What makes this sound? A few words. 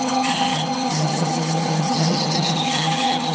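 wood lathe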